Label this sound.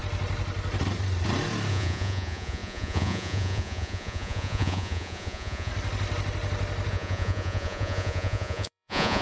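motorcycle engine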